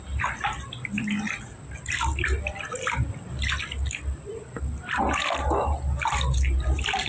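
Water splashing and dripping in a plastic basin as a hand scoops it up and pours it back over a baby monkey being bathed. The splashes and trickles come irregularly, with a louder splash near the end.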